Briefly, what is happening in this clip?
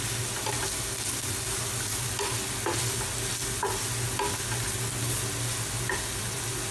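A slotted wooden spatula stirring and scraping food frying in a non-stick pan, with irregular sharp taps of the spatula on the pan over a steady sizzle and a low hum.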